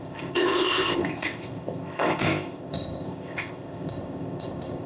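A baking stone scraping as it slides into a microwave, the door shutting with two sharp knocks, then five short high beeps from the keypad as the cooking time is set.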